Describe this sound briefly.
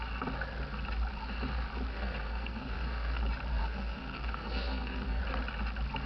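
Steady low rumble of wind buffeting the microphone of a camera riding on a mountain bike, over the even hiss of tyres rolling on tarmac.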